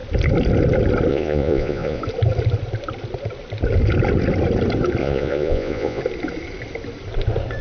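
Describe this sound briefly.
Scuba regulator breathing heard underwater, with the bubbling rumble of exhaled air.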